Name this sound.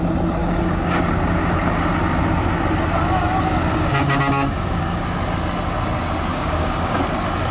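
dump truck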